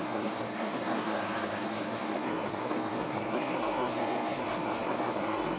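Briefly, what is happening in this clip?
Steady mechanical hum of electric trains at a station, two steady low tones over a rushing noise, like train blowers and air-conditioning units running.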